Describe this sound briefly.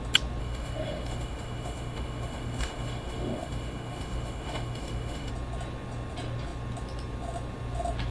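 A few faint computer mouse clicks, spaced irregularly, over a steady low electrical hum.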